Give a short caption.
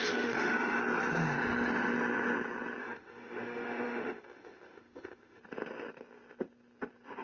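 Static hiss from the speaker of a Zenith Royal 1000 Transoceanic transistor shortwave portable tuned to a shortwave band with its rod antenna extended, which has raised the noise floor.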